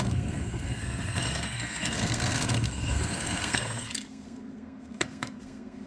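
Handheld power tool running steadily for about four seconds on the rear toe arm bolt, loosening it, then stopping abruptly. A few light metallic clicks follow near the end.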